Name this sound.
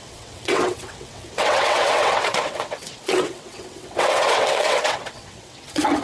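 ice cubes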